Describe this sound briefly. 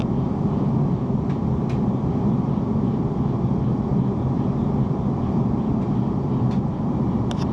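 Steady cabin noise of an Airbus A310 airliner in flight, a low, even rumble of engines and airflow heard from a window seat, with a few faint clicks scattered through it.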